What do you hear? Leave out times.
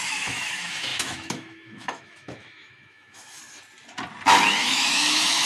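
Miter saw making three cuts through wooden stretcher-frame strips: each time the motor starts with a sudden burst, the blade runs through the wood.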